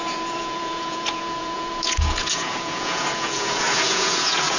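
A faint steady hum with a few steady tones, then, about two seconds in, a short low thump and light clicks as a steel height gauge is handled on a granite surface plate. Its scriber then makes a faint scratching as it marks a line across steel coated with blue layout fluid, with small clicks and a sharper click near the end.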